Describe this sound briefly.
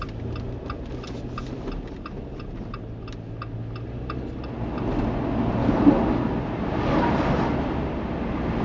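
A Jeep driving on a winter road, heard from the cab: steady engine and tyre noise.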